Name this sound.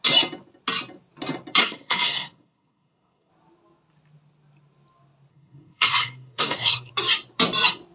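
dishes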